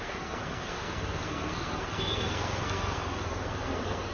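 Street traffic noise with a motor vehicle's engine hum that grows louder towards the middle, then eases, over wind on the microphone.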